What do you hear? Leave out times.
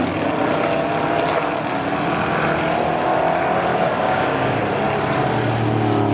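Several NASCAR Euro Series V8 stock cars brake into a chicane and accelerate out one after another. Their engine notes fall and rise again and again, overlapping as one car follows another.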